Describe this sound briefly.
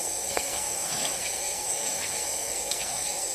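Forest insects droning: a steady high-pitched whine.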